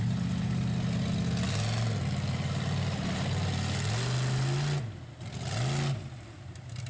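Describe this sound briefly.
Lifted mud truck's engine revving hard through a mud bog pit, its pitch climbing and falling again and again.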